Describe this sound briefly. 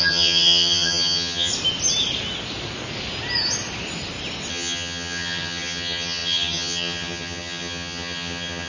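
Small songbirds calling and twittering in short, scattered bursts.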